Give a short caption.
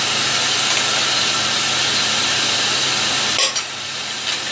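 Steady hiss of a pot of daikon simmering on the stove in soy-seasoned broth.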